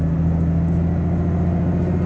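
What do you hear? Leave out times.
Diesel engine and Voith four-speed automatic gearbox of a VDL DB300 double-decker bus driving hard at speed, heard from inside the cabin, with the bus in limp mode.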